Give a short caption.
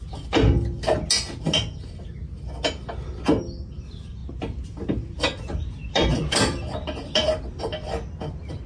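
Irregular metallic clicks, clinks and knocks of bolts and hand tools worked against the steel transmission crossmember and frame of a Jeep Wrangler.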